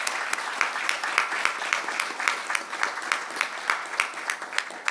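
A few people applauding. One person's claps are loud and close, about three to four a second, over softer clapping from the others. The applause dies away and stops near the end.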